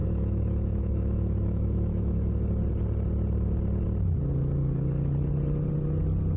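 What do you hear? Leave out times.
Yamaha MT-07's 689 cc parallel-twin engine running under way.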